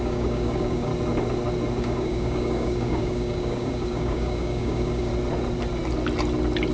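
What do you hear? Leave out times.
Electric potter's wheel running steadily with a motor hum.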